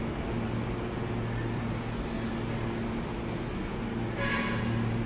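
KRL Commuter Line electric train at the platform, with a steady low electric hum. A brief higher-pitched tone sounds about four seconds in.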